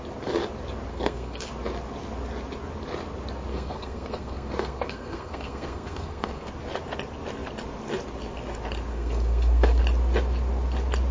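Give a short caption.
A person chewing and crunching food with many small wet clicks, close to the microphone as in ASMR eating.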